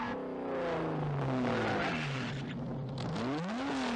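Old ambulance engines revving, their pitch falling and climbing several times as the vehicles speed and swerve about.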